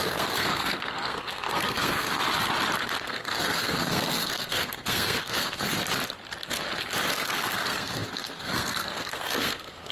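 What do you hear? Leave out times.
A plastic tarp rustling and crinkling as it is folded up by hand, with many sharp crackles as the sheet is creased and pressed down.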